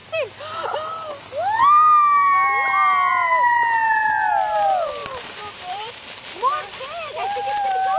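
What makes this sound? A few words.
firework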